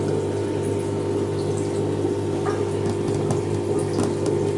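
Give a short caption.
Aquarium aeration bubbling and water splashing in the tank over a steady low hum.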